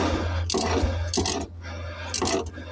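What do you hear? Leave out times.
Small ratchet handle with a 6 mm socket clicking and rattling in irregular spurts, tightening a Jubilee clip (worm-drive hose clamp) on a fuel line.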